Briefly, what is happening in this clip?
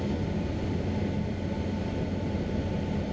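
Cessna 172's piston engine and propeller running steadily in cruise flight, a constant drone heard inside the cabin.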